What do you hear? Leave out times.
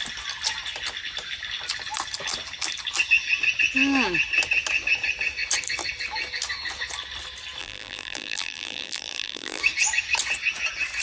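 Eating sounds: chewing, slurping and lip smacks.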